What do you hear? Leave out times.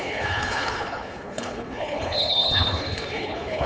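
Players and spectators calling out and cheering in an echoing gymnasium during a volleyball match, with scattered thumps of the ball being hit.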